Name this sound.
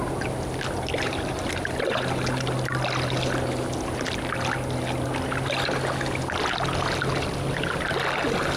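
kayak paddle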